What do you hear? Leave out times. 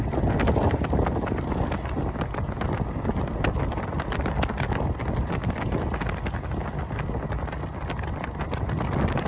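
Loud wind buffeting the microphone from the open side of a moving auto rickshaw (tuk-tuk), over a steady rush of road and vehicle noise.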